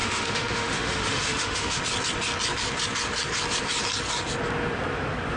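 Hand-sanding the inside bore of a pump-motor coupling flange: quick scratchy rubbing strokes, about four or five a second, that stop shortly before the end. Under it runs a steady machinery hum with a constant mid-pitched tone.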